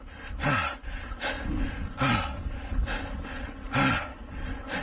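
A mountain biker panting hard from exertion: a heavy voiced gasp roughly every three-quarters of a second, each one falling in pitch.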